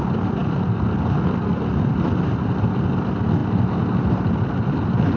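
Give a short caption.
Honda Rebel 1100's parallel-twin engine running steadily at highway speed, mixed with wind rush and road noise as heard from the rider's seat.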